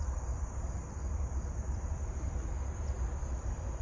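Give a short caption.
Insects chirring in a steady, high, even drone, over a low steady rumble.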